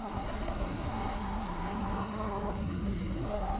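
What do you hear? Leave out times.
Sport bike engine heard from onboard, its note rising as it accelerates and dropping back several times through the bends, over a steady rush of wind noise.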